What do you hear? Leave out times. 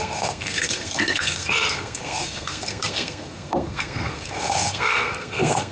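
Eating at the table: chopsticks clicking irregularly against glass bowls and plates, mixed with biting and chewing.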